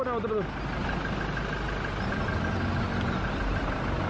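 Toyota Innova MPV's engine running at low revs with a steady low rumble as the vehicle crawls slowly down a steep gravel track.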